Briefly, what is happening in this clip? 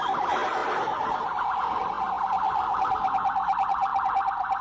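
Police car siren sounding continuously with a fast warble and slowly sweeping pitch.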